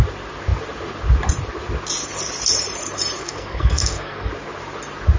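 Stainless steel bowls clinking and rattling against each other and the stone floor as one is set down, with a few dull thumps; the loudest clink comes about four seconds in.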